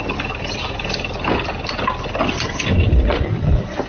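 A sailboat's genoa being hauled down after its halyard is released: scattered clicks and rattles of deck hardware and line, with a few louder low thumps of the sail about three seconds in, over a steady rumble of wind and water.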